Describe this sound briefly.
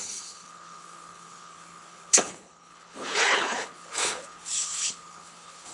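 Homemade pneumatic press being cycled with its hand-lever air valve: sharp clunks as the air cylinder drives the pressing plate and the valve snaps over, and short hisses of compressed air venting. A steady hum runs underneath.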